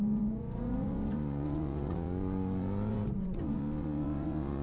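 BMW E92 M3's 4.0-litre V8 under hard acceleration, heard from inside the cabin. The engine note climbs steadily in pitch and falls sharply twice, about half a second in and again past three seconds in, as it shifts up a gear.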